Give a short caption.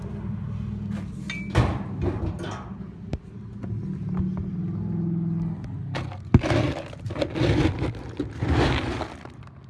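A plastic scoop digging into dry dog kibble.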